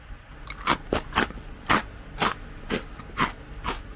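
Crisp Glico Cheeza cheese crackers being chewed: a run of sharp, dry crunches, about two a second, beginning just under a second in.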